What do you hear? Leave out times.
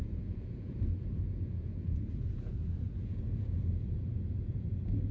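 Low steady rumble of a car driving, engine and tyre noise.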